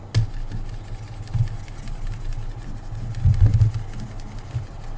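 Low steady background hum with a sharp click about half a second in and several dull low thumps, the loudest about three and a half seconds in: desk-side noise of someone working at a computer.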